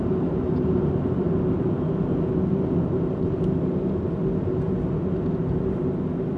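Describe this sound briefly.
Steady low rumble of a car driving in city traffic, engine and tyre noise heard from inside the cabin.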